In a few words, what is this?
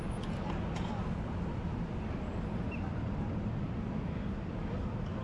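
whistle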